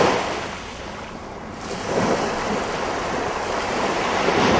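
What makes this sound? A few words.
waves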